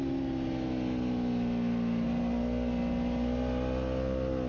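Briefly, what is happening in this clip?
Aprilia RSV4 1000 RF's V4 engine at racing speed.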